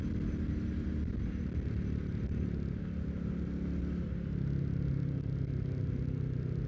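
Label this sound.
motorcycle engine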